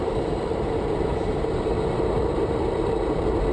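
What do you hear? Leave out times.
Steady wind rumble and tyre noise on the road from a road bike, picked up by a handlebar-mounted camera while riding.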